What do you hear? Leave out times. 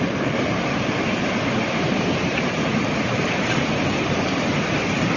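Steady rush of Atlantic surf breaking and washing up the beach, with wind on the microphone.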